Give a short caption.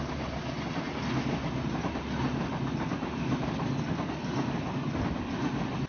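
Indian Railways diesel locomotive horns and running trains.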